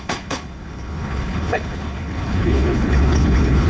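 Three sharp knocks right at the start. Then the Sumitomo SH75 mini excavator's diesel engine, running low underneath, picks up about two and a half seconds in to a louder, steady drone as it takes up hydraulic load to raise the boom carrying the newly fitted breaker.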